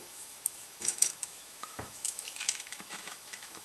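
A few faint clicks and crackles of hard sugar-coated candy eggs knocking together as a hand picks them out of a glass bowl, followed by soft crunching as one is bitten and chewed.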